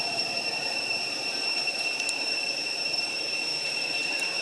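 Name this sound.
insect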